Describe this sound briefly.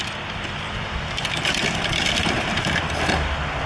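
Hard plastic wheels of a foot-powered ride-on toy car rolling and scraping over a concrete driveway, a steady gritty rumble with many small clicks and knocks.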